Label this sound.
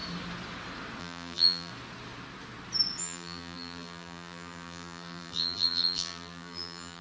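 blue tit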